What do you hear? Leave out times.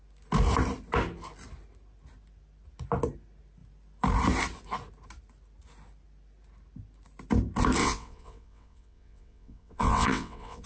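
Kitchen knife cutting raw potatoes into wedges on a plastic chopping board.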